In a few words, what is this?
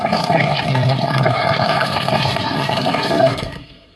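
water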